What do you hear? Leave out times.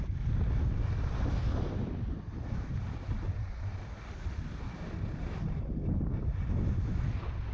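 Wind buffeting the microphone with a loud, steady rumble during a downhill ski run, over the hiss and scrape of skis sliding on packed, groomed snow, surging now and then.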